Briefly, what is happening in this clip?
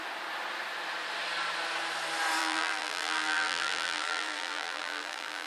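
Electric sectional garage door closing: the opener motor runs with a steady hum as the door travels down its tracks.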